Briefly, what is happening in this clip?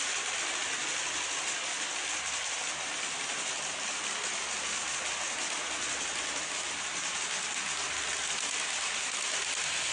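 N-gauge model trains running on track, a dense rapid clicking rattle of wheels over the rails with a hiss.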